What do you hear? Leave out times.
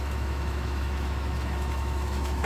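Heavy diesel engines of concrete mixer trucks running steadily, a loud deep rumble with a faint steady whine over it.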